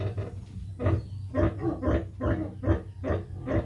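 A sow that has just farrowed grunts in a steady rhythm, about two to three short grunts a second, evening out from about a second in.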